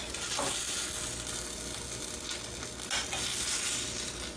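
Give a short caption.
A metal serving spoon scraping and knocking in a stainless steel skillet of shrimp in red sauce as they are spooned onto a plate.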